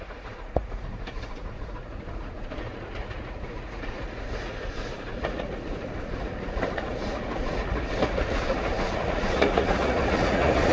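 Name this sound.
steam train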